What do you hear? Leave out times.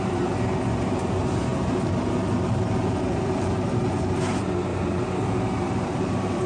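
Steady hum of running food-processing machinery, several constant motor tones with no change in pace, and a couple of faint clicks.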